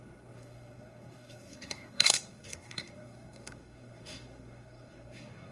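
A brief clatter about two seconds in, followed by a few light taps, as a wooden ruler and a metal craft knife are handled and set down on a plastic cutting mat while fondant is cut. A low steady hum lies underneath.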